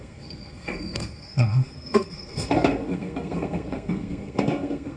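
Scattered clicks and knocks from handling a pigeon and a syringe close to the microphone, the loudest a dull thump about one and a half seconds in. A faint, thin high tone runs through the first half.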